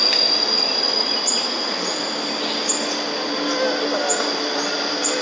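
Forest insects keeping up a steady high-pitched drone, with short thin high chirps every second or so.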